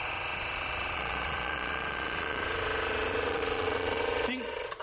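Hydraulic pump unit running steadily under load as it pressurises the cylinder under test, the gauge pressure climbing. About four and a half seconds in the pump cuts off and dies away within about half a second.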